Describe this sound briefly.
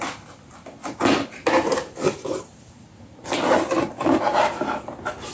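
Cardboard box being opened by hand.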